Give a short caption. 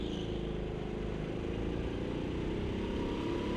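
Go-kart's small engine running hard around the track.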